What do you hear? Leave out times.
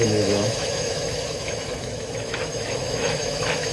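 Kitchen tap running steadily while raw chicken pieces are washed under it, with a few sharp knocks of things being set down.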